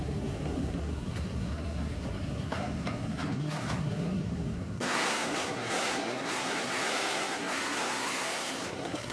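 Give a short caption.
Supercharged fuel funny car engine running.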